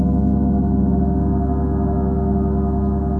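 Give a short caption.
Gong played continuously for a sound bath.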